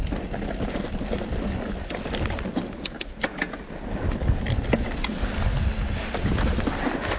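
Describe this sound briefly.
Mountain bike ridden over a rough, rocky trail: steady tyre noise on dirt and stone, with frequent sharp clicks and rattles from the bike.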